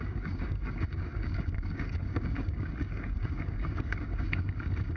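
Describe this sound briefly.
Wind buffeting the pedal boat's GoPro microphone in a low, steady rumble, with water splashing against the hull.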